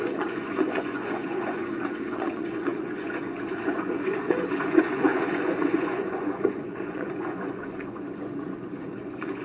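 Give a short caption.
German Shepherd splashing through shallow lake water.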